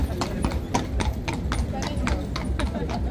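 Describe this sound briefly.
A carriage horse's hooves clip-clop on cobblestones as a horse-drawn carriage passes, in a quick, even beat.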